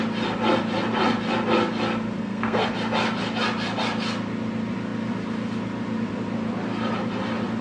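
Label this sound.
wood rasping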